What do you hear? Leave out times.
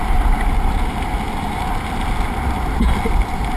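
Bicycle tyres rolling steadily over a crushed-gravel trail, with wind on the action camera's microphone. Small clicks run through it.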